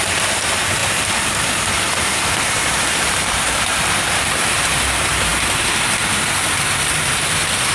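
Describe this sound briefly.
00 gauge model trains running round a layout.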